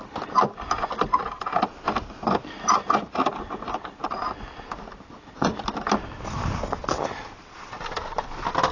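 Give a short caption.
Irregular metal clinks and hard plastic knocks as PVC pulk tow poles with steel eye bolts are handled and hooked onto a plastic pulk sled.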